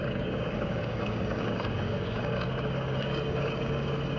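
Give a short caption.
A road vehicle's engine running steadily under way, with road noise.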